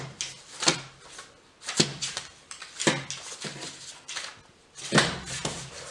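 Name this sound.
paper banknotes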